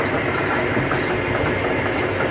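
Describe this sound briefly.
Engine of a borewell drilling rig running steadily, an even drone that neither rises nor falls.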